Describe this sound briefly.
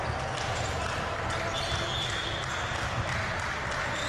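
Gym crowd noise at a volleyball match: many voices talking at once in a large echoing hall, with balls thudding on the court floor and brief high squeaks.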